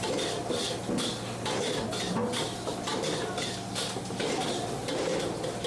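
Metal spatula clanking and scraping against a wok during stir-frying, about three strikes a second over a steady low hum.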